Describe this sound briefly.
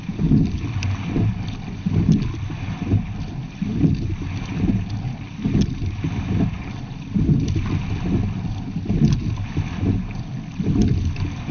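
Water rushing along the hull of a racing quad scull.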